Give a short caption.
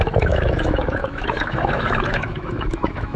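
Water rushing and bubbling, a dense steady wash with many small crackles.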